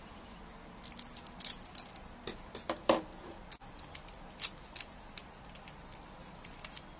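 Thin clear plastic snack wrapper crinkling and crackling as it is pulled open by hand: a run of sharp crackles, loudest about three seconds in, then dying away.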